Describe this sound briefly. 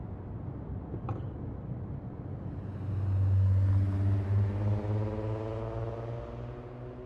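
Steady low road and engine rumble of a moving car.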